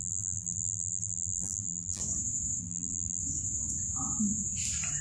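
Steady high-pitched insect trill, held unbroken, over a low rumble, with a few sharp clicks at about one and a half seconds, two seconds and near the end.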